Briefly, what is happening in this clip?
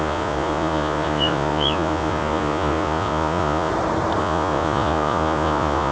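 Distant Airbus A321-200 airliner on final approach with gear down: a steady low jet-engine rumble and hum, slowly growing louder as it nears.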